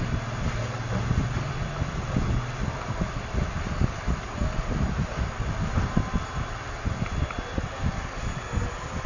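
Low, uneven rumbling noise on the microphone, like wind or moving air buffeting it.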